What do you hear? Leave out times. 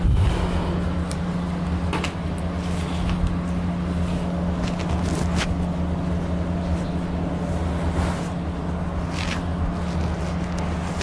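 Steady low background hum.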